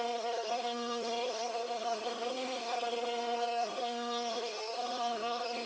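Kent surface grinder running: a steady machine hum with several constant whining tones that does not change.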